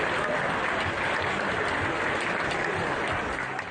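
Audience applauding in a hall: dense, continuous clapping that fades out just before the end.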